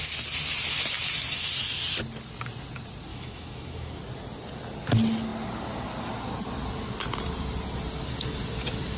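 Air hissing out of a punctured tire around the plug insertion tool, cutting off abruptly with a click about two seconds in. A sharp snap follows about five seconds in as the tool is pulled free, leaving the plug in the tread, then a few light clicks of a utility knife trimming the plug.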